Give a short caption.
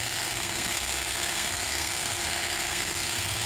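Electric hair clippers running steadily while cutting hair, a continuous buzz with no pauses.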